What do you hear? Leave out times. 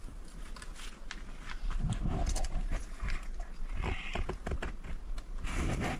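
Dry twigs and leaves crunching and snapping as they are handled to light a small kindling fire with matches: irregular bursts of sharp clicks and short scrapes.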